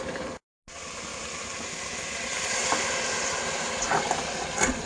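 Food sizzling in a frying pan, a steady hiss with a few light clicks in the second half and a brief gap of silence about half a second in.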